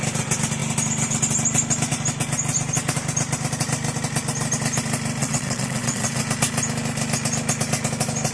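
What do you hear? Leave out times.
Suzuki Panther TXR 150's single-cylinder two-stroke engine idling steadily, with a rapid even firing beat.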